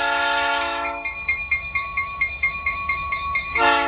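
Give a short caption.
Diesel freight locomotive sounding its multi-chime air horn.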